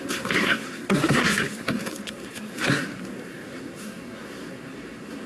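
Stage combat: a quick flurry of thuds, slaps and barefoot stamps on the stage floor, mixed with grunts from the fighters, with a last thump about two and a half seconds in as one fighter goes down; after that only the hall's low background.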